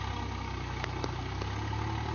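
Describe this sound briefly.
Swaraj 735 FE tractor's three-cylinder diesel engine running steadily under load as its steel cage wheels churn a waterlogged paddy field into mud.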